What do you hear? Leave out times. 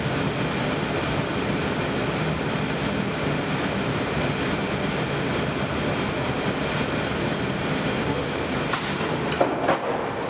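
Wooden-board conveyor and transfer machinery on a glulam beam line running with a steady mechanical noise.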